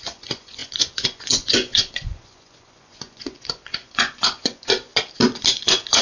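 A deck of tarot cards being shuffled by hand: a quick run of soft card slaps and flicks that pauses about two seconds in, then picks up again more loudly.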